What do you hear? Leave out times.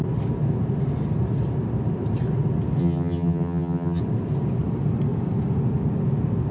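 Steady cabin noise inside a Boeing 787-9 airliner in flight: a continuous low rush of airflow and engine sound, with a few faint ticks.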